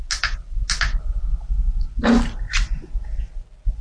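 Small plastic clicks of buttons being pressed on recording devices as they are stopped, about six clicks, mostly in quick pairs, in the first three seconds.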